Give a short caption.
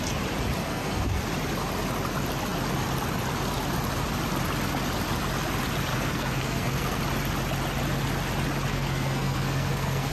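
Fast, muddy snow-melt floodwater of an overflowing creek rushing past, a steady roar of water. Under it.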